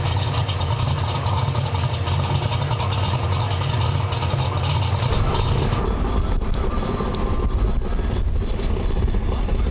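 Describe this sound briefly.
A Fox-body Mustang drag car's engine running loud and steady at a slow roll.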